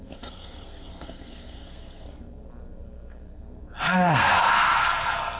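A man takes a deep breath: a faint breath in, then about four seconds in a loud sigh out, voiced at first and falling in pitch, fading away over about two seconds.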